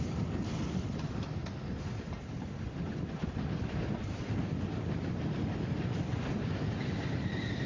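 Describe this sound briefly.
Steam train in motion behind the Brighton Terrier 0-6-0 tank engine 32678, heard from the leading carriage: a steady rumble and clatter of the wheels on the rails.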